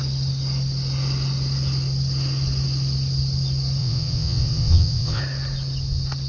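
Steady chorus of crickets and other insects, with a low steady hum underneath.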